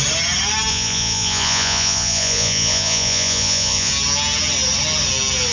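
Cut-off wheel grinding through sheet metal, a steady high whine with a hiss, its pitch wavering as the wheel bites into the cut.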